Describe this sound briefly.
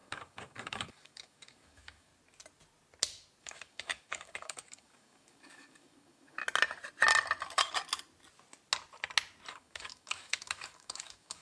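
Hand-handled angle grinder parts clicking and tapping: a steel flange nut and cut-off disc being fitted onto the grinder's spindle.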